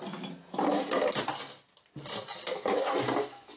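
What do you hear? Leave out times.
Irregular metal clanks, clatters and knocks, with a wooden board set down on the lathe bed, as the three-jaw chuck of a Harrison lathe is readied for removal from the spindle.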